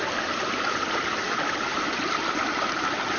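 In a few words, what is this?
stream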